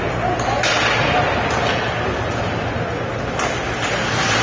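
Ice hockey play: sharp clacks of sticks and puck ringing through the rink, two loud ones about a second in and near the end, with faint distant voices.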